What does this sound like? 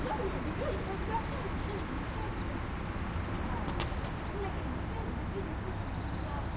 Ambient - quiet city - morning - passing vehicules - birds - insects - air - disparate citizents
Sunday morning in a city, with birds, insect, almost no wind.
Occasionnal citizents adult and kids passing (talking in french)
Occasionnal vehicules.